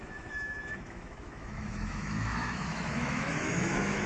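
Box truck's engine pulling under load as the truck manoeuvres, rising and growing louder over the last couple of seconds. A brief high beep sounds about half a second in.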